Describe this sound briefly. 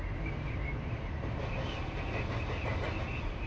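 Diesel passenger train running with a steady low rumble while the multi-note horn of the F59PHI locomotive ahead sounds a series of blasts, heard from two cars back.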